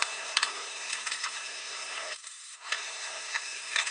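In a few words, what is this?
welder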